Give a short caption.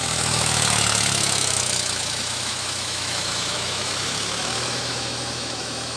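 Mahindra 275 DI SP Plus tractor's three-cylinder diesel engine running steadily under load while churning through a flooded paddy field.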